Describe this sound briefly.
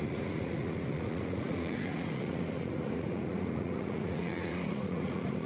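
Motorcycle engine running while riding in traffic, mixed with steady wind and road noise.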